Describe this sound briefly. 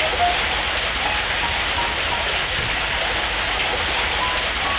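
Steady rush of a waterfall, an even noise of falling water with no change in level. A few faint, short high chirps sound over it.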